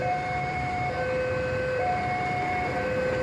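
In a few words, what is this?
crossing alarm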